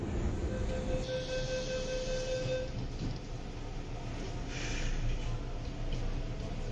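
MTR Island Line M-Train running, heard from inside the carriage as a steady low rumble. A steady high tone sounds over it for about two seconds near the start.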